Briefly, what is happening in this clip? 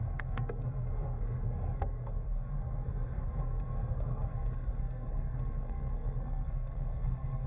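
Steady wind and road rumble on the microphone of an action camera mounted on a racing bicycle riding at speed in a pack, with scattered sharp clicks.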